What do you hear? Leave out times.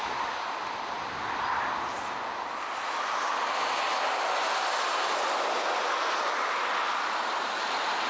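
Steady rushing noise of road traffic and wind, shifting in tone a few times.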